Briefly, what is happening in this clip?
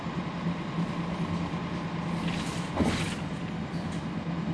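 Inside a NABI 40-SFW transit bus: its Cummins ISL9 diesel engine runs with a steady drone.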